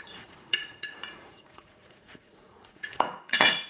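Metal fork clinking and scraping on a ceramic plate in a few short, ringing strikes, then a louder clatter near the end as the plate with the fork on it is set down on the wooden counter.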